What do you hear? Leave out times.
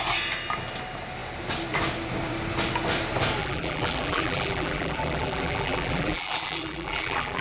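Table saw's circular blade ripping pallet boards into thin strips.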